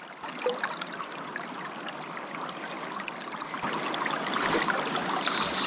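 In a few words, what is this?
river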